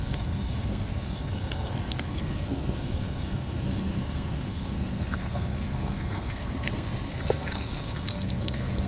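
Small fish being reeled in at the water's surface beside a boat: light splashing and dripping, busiest about eight seconds in, over a faint steady hum. A short sharp knock comes just before the end.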